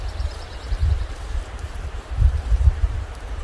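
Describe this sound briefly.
Irregular rustling and scuffing of camping gear being handled: a cord tied around a tree trunk, a backpack and a nylon hammock stuff sack moved about, with footsteps in dry leaves.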